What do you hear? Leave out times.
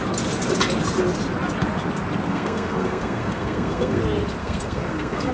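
Distant voices of players and onlookers carrying across an outdoor sports field.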